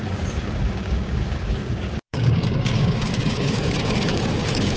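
Steady low rumble of a car driving on a wet road in rain, heard from inside the cabin. The sound drops out for a moment about two seconds in, then carries on the same.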